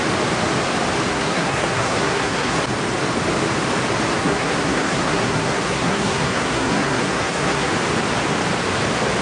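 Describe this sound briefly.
Forest stream rushing over rocks.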